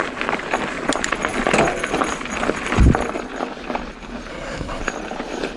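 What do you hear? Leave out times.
Mountain bike rolling down a loose gravel road: tyres crunching over stones.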